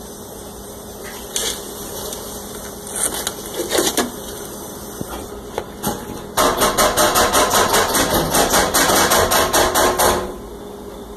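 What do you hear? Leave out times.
A turtle pushing through a plastic pet-door flap, its shell and claws scraping against the flap and frame. Scattered clicks and scrapes come first.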